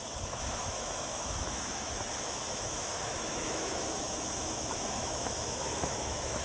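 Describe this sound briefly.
Steady hiss of distant road traffic that slowly grows louder, over a continuous high drone of cicadas and a low wind rumble on the microphone.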